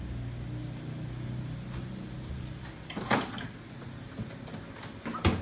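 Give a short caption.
Knocks and thumps of a small pet monkey clambering over a wooden cabinet and a flat-screen TV.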